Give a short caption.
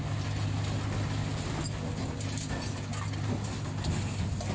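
Excavator grapple pulling scrap metal out of a pickup truck bed: repeated clanks, crunches and scraping of metal on metal. Over it runs a steady engine drone.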